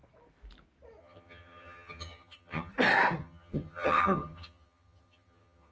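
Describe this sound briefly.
Close-up eating sounds: chewing and crunching of rice and crispy fried chicken liver.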